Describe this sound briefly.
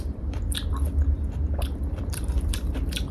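Close-miked chewing of hand-eaten dal and rice, with many small wet mouth clicks. Fingers mix the lentils and rice on a steel plate between mouthfuls.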